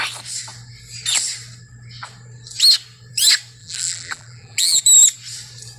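A monkey caught in a Komodo dragon's jaws screaming in distress: a string of short, high-pitched shrieks, some sliding up and down in pitch, the loudest a little past halfway.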